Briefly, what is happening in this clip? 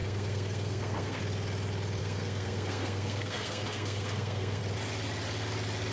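Engine of a homemade scaled tracked tank running steadily and loudly as the tank is backed off its trailer.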